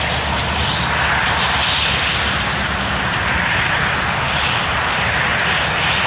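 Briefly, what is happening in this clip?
Diesel engine of a narrow-gauge locomotive droning steadily as it approaches from a distance, growing slightly louder.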